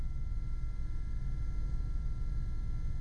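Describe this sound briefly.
Cabin noise of a Gazelle SA341C turbine helicopter in steady cruise.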